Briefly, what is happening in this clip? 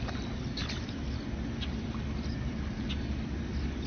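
Small splashes and sloshing of water as two turtles wrestle at the surface, a few sharp splashes standing out, over a low steady rumble.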